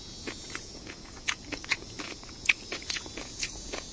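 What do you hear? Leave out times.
A person biting into and chewing a ripe wild fig (Ficus auriculata), a string of irregular short clicks close to the microphone.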